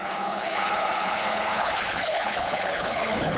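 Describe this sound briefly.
Rally cars passing at full racing speed, one after another in about four short passes. The engines rev hard, their pitch rising and falling through gear changes, with tyre noise on the tarmac.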